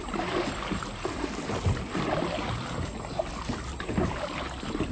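Kayak paddle dipping and pulling through calm water, with irregular small splashes and sloshing.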